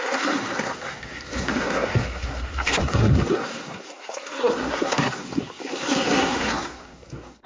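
Wooden paddle stroking through shallow swamp water from a small boat, splashing with each stroke, roughly one stroke every second or two.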